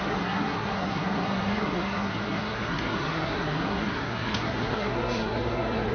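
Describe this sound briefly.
The engine of an aerial lift truck running steadily while the boom raises the work basket. Its pitch steps up and down a few times.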